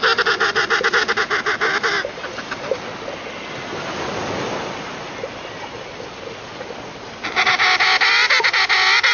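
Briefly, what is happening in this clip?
African penguins braying: two long, rapidly pulsed donkey-like calls.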